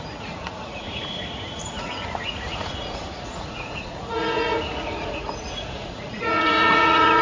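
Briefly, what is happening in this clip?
A diesel locomotive's multi-tone air horn sounds as the train approaches.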